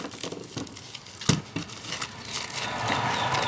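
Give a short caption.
A plastic parts bag rustling while small carburetor-kit parts (air filter, fuel line, spark plug, gaskets) are tipped out and set down on a wooden workbench. Light scattered taps and clicks.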